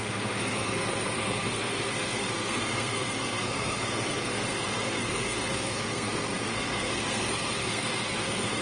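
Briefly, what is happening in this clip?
Steady turbine whine of a parked Boeing 737, its auxiliary power unit running: a few fixed high tones over an even rush that holds at one level throughout.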